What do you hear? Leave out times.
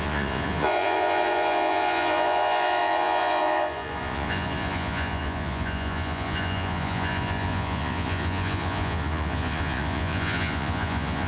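Freight train running by with a steady rumble and rail noise.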